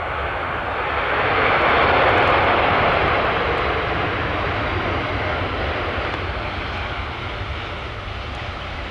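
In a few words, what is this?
jet airliner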